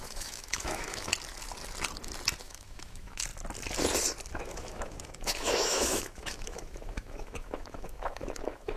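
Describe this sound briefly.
Close-miked eating sounds: plastic gloves crinkling as hands tear apart braised pork knuckle and lettuce, with crunching bites and chewing. Sharp clicks run throughout.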